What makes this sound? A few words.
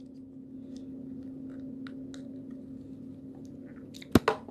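plastic wrapper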